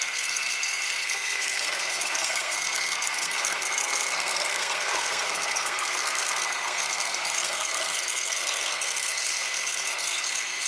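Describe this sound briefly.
IAE V2522-A5 turbofan engines of an Airbus A319 running at taxi idle, heard through the cabin window: a steady rush with a steady high-pitched whine.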